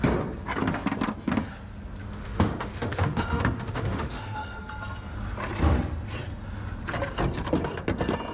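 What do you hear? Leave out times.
Scrap metal being unloaded from a pickup truck bed: repeated clanging and clattering as metal pieces are thrown down and dragged across the steel bed, with a steady low hum underneath.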